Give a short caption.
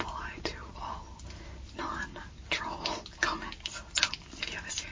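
A woman whispering close to the microphone, soft whispered speech broken by short pauses, with small clicks.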